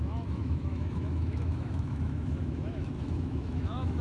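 Dirt late model race cars' V8 engines running at low speed under a caution, a steady low rumble, with faint voices over it.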